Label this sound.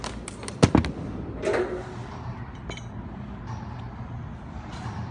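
gym equipment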